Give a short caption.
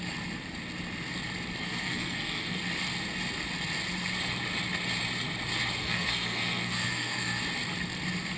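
Rubber boat's outboard motor running steadily, a low hum under the hiss of wind and water along the hull.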